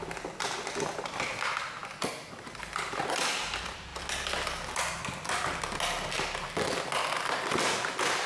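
Action figure packaging being handled: irregular taps, clicks and knocks of plastic trays and cardboard as figures are pulled out of a pre-opened Battle Pack box.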